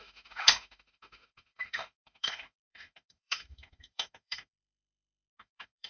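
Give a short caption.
Angle grinder cutting into the steel of an adjustable wrench held in a vise.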